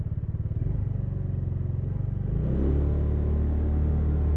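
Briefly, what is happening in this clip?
Small motorcycle engine running as it is ridden.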